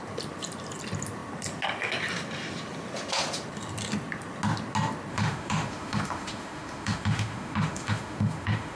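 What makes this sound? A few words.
spoon and bowl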